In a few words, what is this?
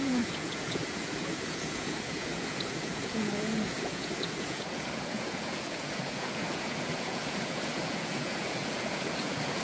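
stream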